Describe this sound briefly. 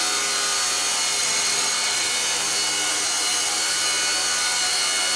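Several micro RC helicopters hovering at once make a steady, dense, high-pitched whine from their small electric motors and rotors.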